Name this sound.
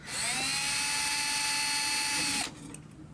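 cordless drill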